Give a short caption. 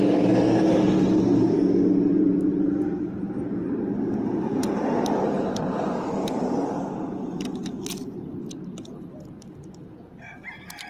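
Vehicles passing by: three long swells of engine and road noise with a low engine hum.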